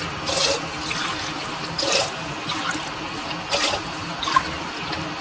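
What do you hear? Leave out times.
Water being poured by the tumblerful into a pressure cooker, in a series of short, faint splashing pours.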